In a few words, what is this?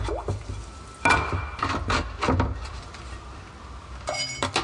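metal clinking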